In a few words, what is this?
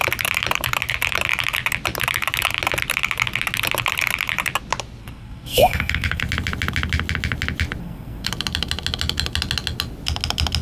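mechanical keyboard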